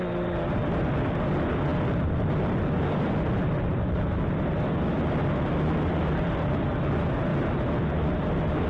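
F450 quadcopter's brushless motors and propellers buzzing steadily in flight, heard close up from the camera on board, over a dense rushing noise. The buzz changes pitch briefly near the start as the motors adjust, then holds steady.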